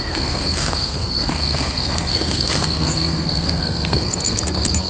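Crickets chirping in a steady, fast, even trill, with faint scattered clicks and rustles.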